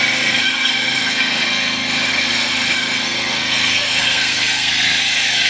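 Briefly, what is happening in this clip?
Gasoline engine running steadily, belt-driving a sawmill circular saw that is ripping lumber.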